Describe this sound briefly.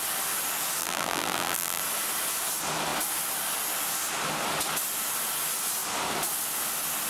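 Automatic UV-PU spray-coating line for wooden doors.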